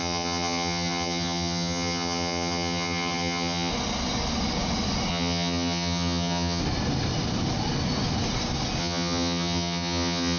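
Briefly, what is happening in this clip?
A train running past on the track.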